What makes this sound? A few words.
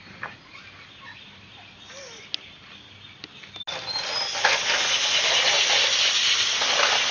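power tool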